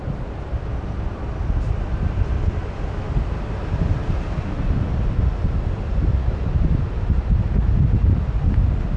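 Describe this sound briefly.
Wind buffeting the microphone in irregular low gusts, over the steady sound of street traffic, a bus and cars driving past below.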